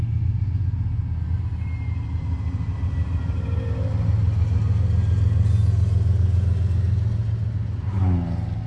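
Norfolk Southern diesel freight locomotives passing, with a deep steady engine rumble that grows louder toward the middle and eases near the end.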